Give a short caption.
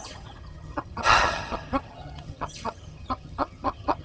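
Hens clucking in a run of short, evenly spaced clucks.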